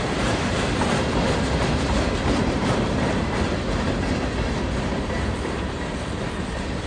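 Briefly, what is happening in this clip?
Freight train's boxcars and tank cars rolling past.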